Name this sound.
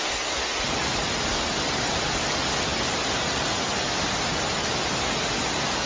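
stream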